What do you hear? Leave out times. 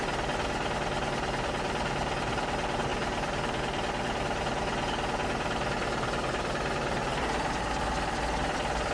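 Steady, rapid engine-like knocking clatter, unchanging in level, as of a diesel truck engine running.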